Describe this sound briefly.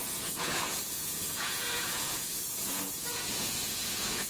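A high-pressure washer jet spraying water onto a motorcycle: a loud, steady hiss.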